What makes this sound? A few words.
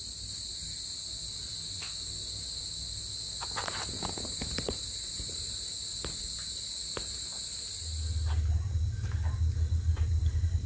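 insects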